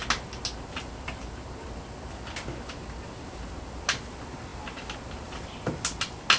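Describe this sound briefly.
Scattered light clicks and taps of fingers turning small screws by hand and handling a thin bent plate held against a wall.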